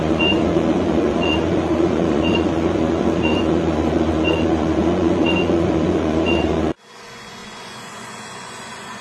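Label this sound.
laser machine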